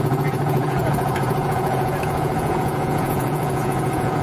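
Vehicle engine running steadily at low revs, with an even hum that holds the same pitch throughout.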